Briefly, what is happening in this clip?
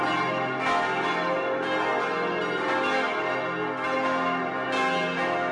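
Several large bronze church bells ringing together in a full peal, heard close up inside the bell chamber. Their deep, overlapping tones hang on continuously.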